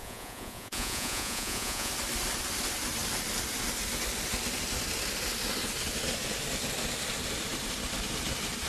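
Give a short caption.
Rushing water.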